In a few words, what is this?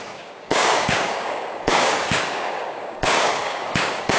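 firework cake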